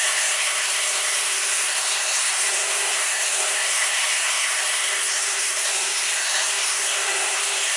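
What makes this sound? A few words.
table saw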